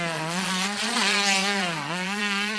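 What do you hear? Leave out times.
125cc two-stroke motocross bike engines revving hard, the pitch rising and falling quickly over and over as the throttle is worked through corners and over jumps.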